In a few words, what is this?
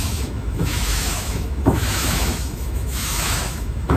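hand rubbing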